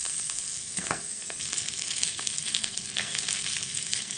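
Sockeye salmon fillets sizzling in hot oil in a stainless steel skillet, skin side down, with a steady hiss and fine crackling. A single light knock sounds about a second in.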